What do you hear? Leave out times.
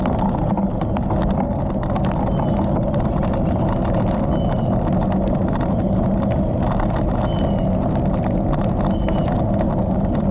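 Wind rushing over the microphone of a camera on a moving bicycle, with the steady rumble of tyres rolling on hardpack gravel.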